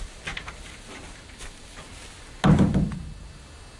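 A single loud thump about two and a half seconds in, sharp at the start and fading over about half a second, after a few faint clicks and rustles.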